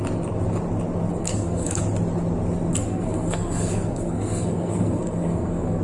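Eating by hand: scattered wet clicks and smacks of chewing and of fingers picking through food on a plate, over a steady low hum.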